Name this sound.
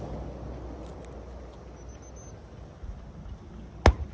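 shotgun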